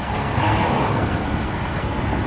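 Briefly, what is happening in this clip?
Grove TM1500 truck crane's diesel engine running as the heavy multi-axle crane drives slowly away.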